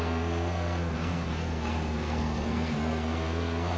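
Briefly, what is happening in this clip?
BAC Mono's four-cylinder engine pulling on the road, its note heard from the open cockpit over wind rush.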